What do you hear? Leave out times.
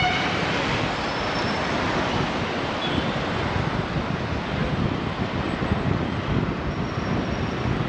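City street traffic heard from inside a moving car: a steady rush of road and engine noise.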